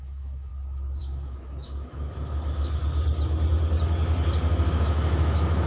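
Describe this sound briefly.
Waterside ambience.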